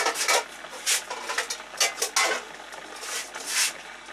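Clatter of crockery and kitchen things being handled: a string of short, irregular clinks and knocks.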